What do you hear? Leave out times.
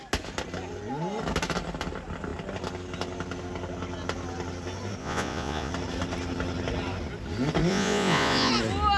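Drift car engine revving hard up and down over and over as the car slides, with sharp cracks scattered through it and tyre noise under the engine.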